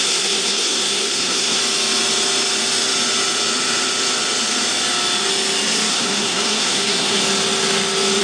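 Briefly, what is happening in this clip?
Strippit LVD hydraulic press brake's hydraulic pump and motor running steadily: an even hiss with a constant pitched drone through it, no ram strokes.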